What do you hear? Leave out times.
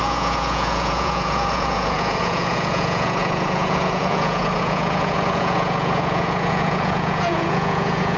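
Semi-truck's diesel engine running steadily as it hauls an oversize concrete girder load at low speed.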